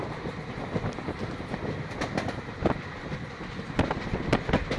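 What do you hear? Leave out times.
Passenger train running at speed, heard from an open carriage door: steady rumble with sharp, irregular clacks of the wheels over the rails and wind rushing over the microphone.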